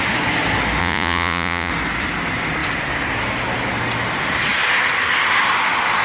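Road traffic passing on a nearby street: a steady hiss of tyres and engines, with a low engine rumble that fades about half a second in.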